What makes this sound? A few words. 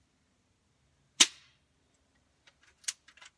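BB gun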